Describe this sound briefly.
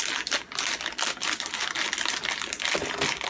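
Plastic toy packaging crinkling and crackling as it is handled, in an irregular run of small crackles.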